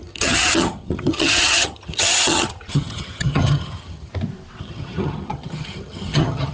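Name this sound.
cordless drill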